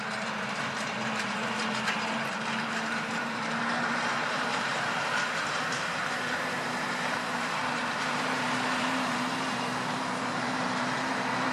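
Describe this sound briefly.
A steady engine hum, like a vehicle or machine idling, its pitch drifting slightly, over a constant rushing noise.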